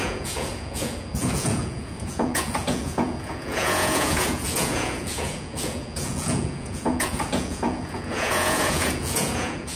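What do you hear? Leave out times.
Brother AML-430H automatic multiple-label sewing machine at work: clattering from its label-feeding unit.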